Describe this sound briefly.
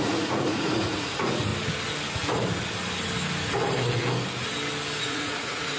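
Steady hissing, grinding noise of a power tool cleaning rust off the metal of a tricycle sidecar, with several short louder scraping surges.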